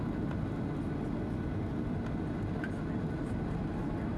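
Steady low rumble of cabin noise inside a Boeing 737-800 on approach, from its CFM56 engines and the airflow around the airframe.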